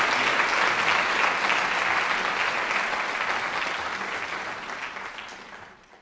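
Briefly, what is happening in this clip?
Audience applauding as the orchestra's last chord dies away.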